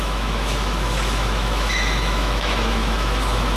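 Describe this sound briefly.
Table tennis rallies.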